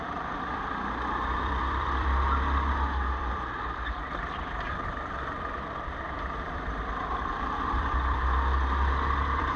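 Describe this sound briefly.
Go-kart engine heard from the driver's seat.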